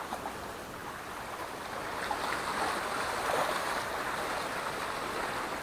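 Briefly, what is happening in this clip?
Small sea waves washing and lapping among shoreline rocks, swelling and fading in two long surges.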